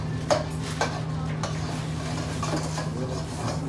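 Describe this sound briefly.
Metal spoons and a ladle scraping, tapping and clattering against frying pans, a wok and a stockpot on a gas range as food is stirred, with frying food sizzling.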